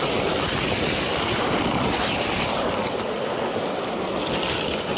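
Steady rushing of water pouring through a canal culvert, easing a little about halfway through.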